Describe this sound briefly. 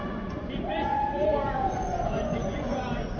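Voices calling out and talking in an echoing ice rink.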